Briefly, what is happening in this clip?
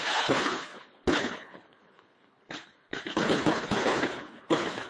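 Fireworks display.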